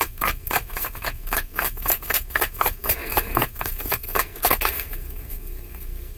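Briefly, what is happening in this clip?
Tarot card deck being shuffled by hand.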